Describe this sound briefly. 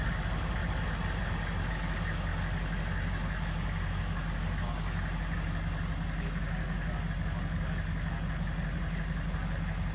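A Hummer H1's engine idling steadily, an even low running sound that holds without revs or changes.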